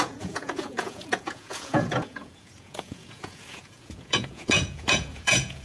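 Hammer striking metal in a steady rhythm, about two and a half ringing blows a second, starting about four seconds in after some light clatter.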